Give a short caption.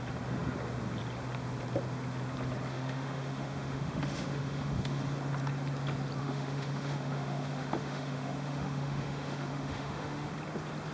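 A steady low drone on an even wash of water noise while a kayak moves across a lake.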